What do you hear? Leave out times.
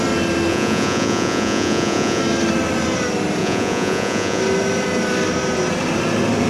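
Backhoe loader's diesel engine working under load as the front bucket scrapes and lifts wet soil. The engine revs up and down a few times.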